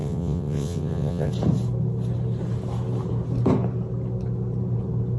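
Steady low hum of room tone with a few soft knocks, the loudest about two-thirds of the way through.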